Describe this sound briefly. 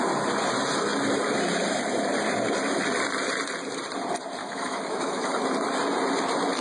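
A 1¼ horsepower garbage disposal running as the blender of a homemade margarita machine, churning a slushy mix of ice and liquid with continuous sloshing and gushing.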